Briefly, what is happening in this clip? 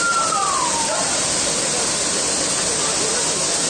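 Waterfall plunging down a rock face into a shallow pool: a steady, even rush of falling water.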